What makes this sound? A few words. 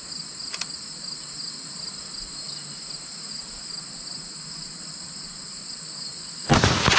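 rifle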